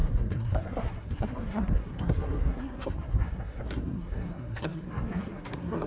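Paddle strokes of a two-person racing canoe: the blades repeatedly catch and pull through the water with short splashes, about one to two a second, over a low rumble of wind on the microphone.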